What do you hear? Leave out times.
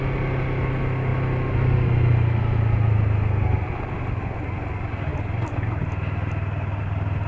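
Yamaha MT-03 motorcycle engine running at low road speed.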